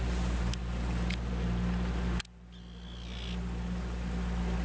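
Motorboat engine running with a steady low hum, with a few sharp clicks. About two and a half seconds in, right after a click, the sound drops suddenly and builds back up over the next second or so.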